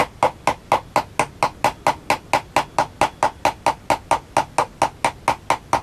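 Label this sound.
drift tapping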